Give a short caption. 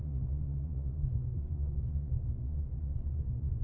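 Car cabin noise while driving at highway speed: a steady low rumble of tyres and engine, with a faint drone that drifts slowly in pitch.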